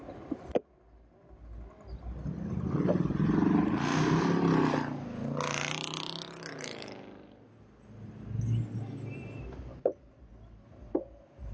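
A car driving past close by, its engine and tyre noise swelling to a peak about three and a half to five and a half seconds in and dropping in pitch as it pulls away. A few sharp clicks stand out near the start and twice near the end.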